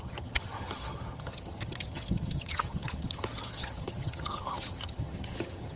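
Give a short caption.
A person eating roasted sweet potato close to the microphone: chewing with many small mouth clicks and smacks, and a few soft knocks of handling.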